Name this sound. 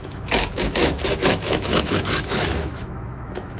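bread knife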